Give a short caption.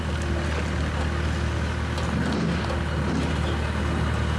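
Double-drum road roller's diesel engine running steadily, with a constant low hum and an even whine, growing slowly louder as the roller comes closer.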